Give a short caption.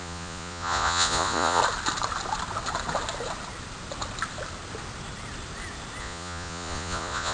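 A hooked catfish splashing at the water's surface as it is reeled in.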